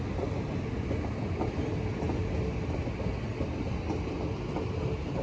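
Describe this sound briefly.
HCMT electric suburban train running past: a steady rumble with the wheels clicking over the track and a faint steady hum.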